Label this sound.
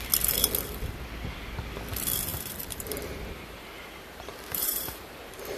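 gold grains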